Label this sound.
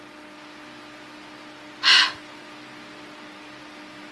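breath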